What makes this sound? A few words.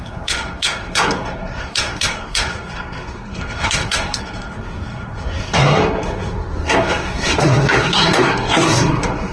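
grill igniter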